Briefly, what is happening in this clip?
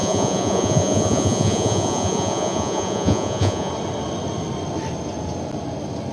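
Škoda 14T tram rolling past and moving away, its wheels running on the rails with a steady high-pitched tone over the rumble, slowly fading.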